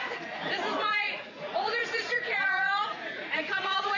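Several voices talking over one another close by, with more chatter behind, and one voice held a little longer about two and a half seconds in.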